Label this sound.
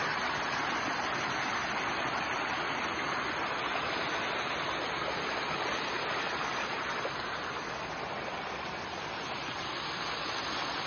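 stream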